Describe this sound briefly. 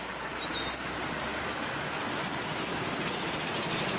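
Heavy road traffic passing close by: a diesel box truck, motorcycles and a coach bus with engines running, a steady mix of engine and tyre noise.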